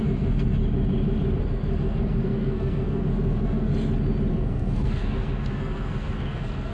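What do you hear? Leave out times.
Steady low hum and rumble of a fishing boat's engine running, with wind and water noise.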